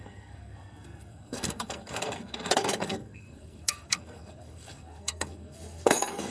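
Metallic clinks and rattles in a few short clusters, about one and a half seconds in and again near the end, with single clicks between, over a low steady hum: tools and metal parts being handled around an engine's timing-belt area.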